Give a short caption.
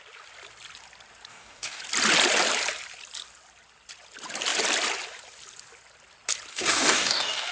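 Sea waves washing onto the shore.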